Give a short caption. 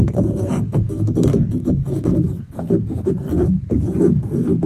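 Rubbing and scraping from a gloved hand working a wooden stick over a wet, paint-covered stretched canvas. It comes in two long stretches with a pause between.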